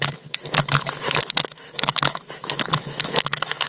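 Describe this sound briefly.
Irregular crunching and rustling from a player moving on foot: footsteps on dry dirt and grass, and gear rubbing near a head-worn camera.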